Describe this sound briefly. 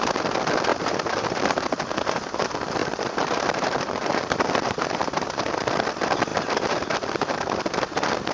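Steady wind rush and road noise from a motorcycle riding at highway speed, with wind buffeting the microphone of a camera mounted behind the windscreen.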